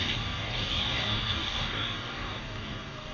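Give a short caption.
Motorcycle engine heard from an onboard camera while riding at speed, with a steady rush of wind over the microphone.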